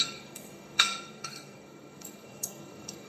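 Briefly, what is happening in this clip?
Metal spoon and fork clinking and scraping against a ceramic plate during eating.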